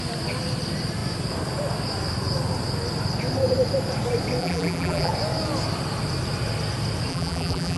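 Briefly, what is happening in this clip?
Steady high-pitched insect chorus, a buzzing trill that pulses in stretches, over a low background rumble.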